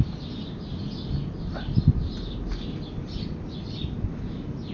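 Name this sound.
sparrow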